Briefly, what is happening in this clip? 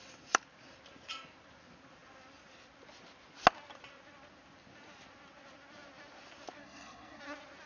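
A kitchen knife slicing a carrot lengthwise on a wooden stump chopping block.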